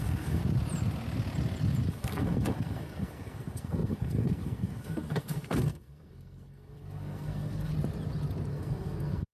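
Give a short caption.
Wind and traffic noise beside a road.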